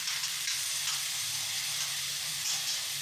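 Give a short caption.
Boiled goat intestine pieces sizzling in hot oil and masala in an aluminium kadai, while a metal spatula scrapes and clanks against the pan as they are stirred.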